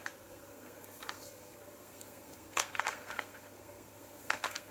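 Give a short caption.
Plastic threading beads clicking and rattling in scattered, irregular clicks as a child handles them and threads them onto a string.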